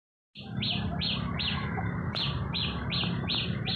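After a brief silence, a bird calls with a short chirp repeated evenly about three times a second, over a low steady hum.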